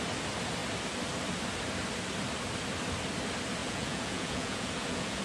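Shallow rocky mountain river rushing steadily over stones and riffles.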